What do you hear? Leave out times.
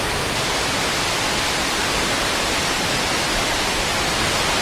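Steady rush of flowing water from a creek or waterfall: an even hiss that never changes.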